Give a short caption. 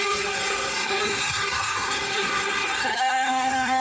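Truck air horns sounding continuously as trucks pass, several held tones together.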